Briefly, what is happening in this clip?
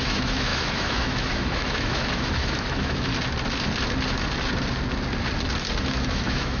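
Rain pattering on the roof and glass of a Chevrolet Spark, heard from inside the cabin, over a steady low hum of road and engine noise while driving.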